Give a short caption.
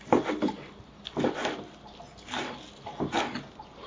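Large kitchen knife chopping roasted shawarma chicken on a wooden cutting board.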